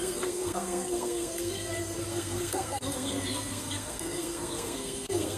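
Chickens clucking, with small birds chirping over a low hum.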